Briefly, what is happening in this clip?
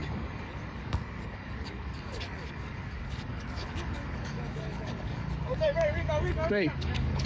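Men's voices talking here and there over a steady low rumble.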